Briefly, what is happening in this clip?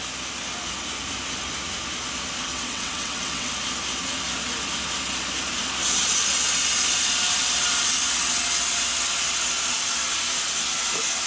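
Sawmill machinery running steadily.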